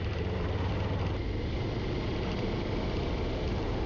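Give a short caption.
Vehicle driving along a paved road: steady engine hum with tyre and road noise, unchanging throughout.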